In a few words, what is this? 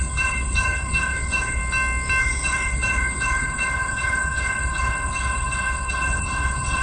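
crossing bell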